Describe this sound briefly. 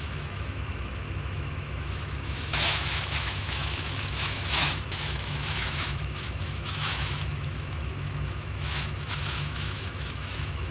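Thin plastic produce bags rustling and crinkling in irregular bursts as they are handled, over a steady low hum.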